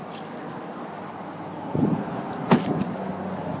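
A pickup truck's door being shut: one sharp thump about two-thirds of the way through, over low steady handling and movement noise.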